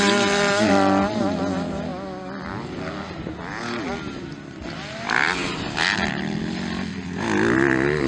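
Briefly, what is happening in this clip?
Motocross bike engines racing on a dirt track, revved hard through the gears. The pitch climbs and drops repeatedly.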